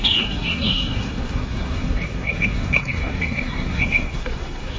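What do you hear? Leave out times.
A songbird singing, several times over, short phrases of quick downslurred notes, high-pitched, over a steady rushing background noise.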